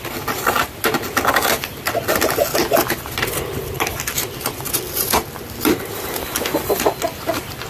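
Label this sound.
rooster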